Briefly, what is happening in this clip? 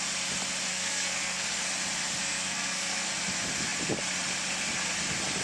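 Compact tractor engine running steadily at low speed as the tractor drives slowly toward the listener.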